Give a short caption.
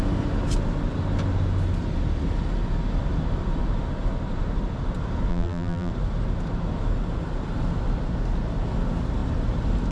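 Toyota Kijang Innova's 2.4-litre four-cylinder turbo diesel (2GD-FTV) and its tyres, heard from the cabin while driving. There is a steady low rumble.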